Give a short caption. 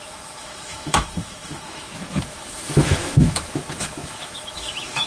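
Handling noises of a flintlock rifle at a wooden shooting bench: a few sharp clicks and knocks scattered through.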